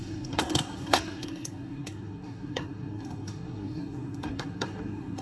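Ignition coils being pushed back into their spark-plug wells on a Kia Cerato engine: a handful of sharp plastic clicks and knocks, the loudest about a second in.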